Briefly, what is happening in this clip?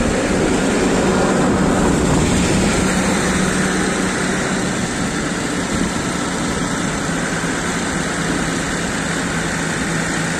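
Engine of a loader running steadily while it lifts bulk bags of potatoes into a truck, with a low hum under a dense noise.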